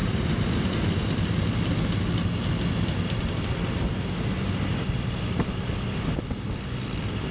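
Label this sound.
motorcycle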